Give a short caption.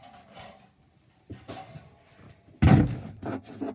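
Hands handling a gerbil tank and its contents.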